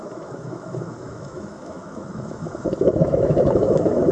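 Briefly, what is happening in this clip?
A scuba diver breathing underwater.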